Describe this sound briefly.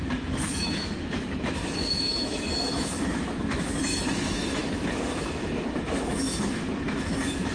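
A push-pull passenger train of Corail coaches with a BB 22200 electric locomotive passing close by. Its wheels click over the rail joints throughout, over a steady low hum, with brief high-pitched wheel squeals a few times.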